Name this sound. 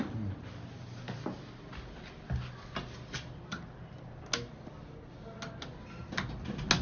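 elevator button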